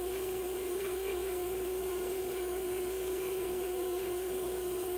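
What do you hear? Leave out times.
Pneumatic air scribe buzzing steadily at one high pitch as its vibrating needle chips limestone matrix away from fossil fish teeth.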